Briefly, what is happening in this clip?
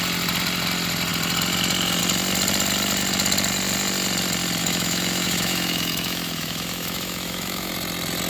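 Maruyama KC26M brush cutter's 26cc two-stroke engine idling steadily, running very smoothly, with its throttle cable not yet connected.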